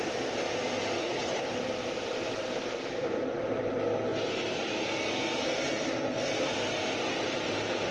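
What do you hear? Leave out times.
Clarke 12 drum floor sander running and sanding a wooden floor: a loud, steady motor and abrasive drum noise.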